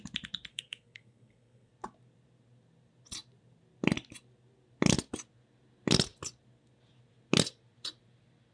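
Plastic squeeze bottle over a stainless-steel bowl: a stream of clear liquid trickles and drips out at the start, then the bottle spits out the last of the liquid in about eight short sputters of air and liquid, several of them in quick pairs.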